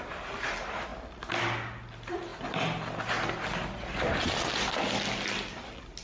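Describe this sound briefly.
Cardboard product box being opened by hand: a few sharp knocks and taps as the box is handled and its flaps pulled open.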